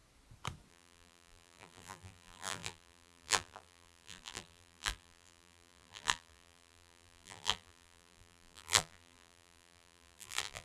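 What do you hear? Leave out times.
A honeycomb wax sheet being pressed and peeled by hand.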